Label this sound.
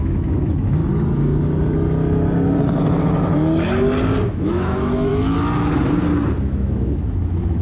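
engine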